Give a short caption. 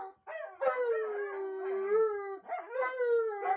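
A Siberian husky and an Alaskan malamute howling together. They give long, wavering howls, the two voices often overlapping.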